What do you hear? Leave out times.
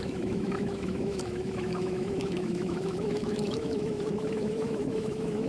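Motorboat engine running at steady speed, a continuous hum whose pitch drifts slightly, over the rush of water and wind.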